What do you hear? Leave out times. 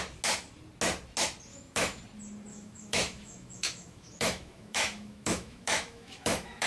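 Hand-forging a red-hot steel blade on an anvil: a smith's hammer and a striker's sledgehammer taking turns.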